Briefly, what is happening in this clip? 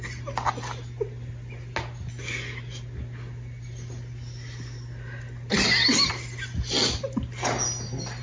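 A woman laughing quietly in short breathy bursts and sniffs over a steady low hum.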